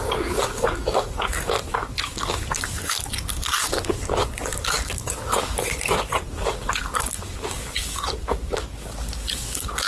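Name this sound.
chewing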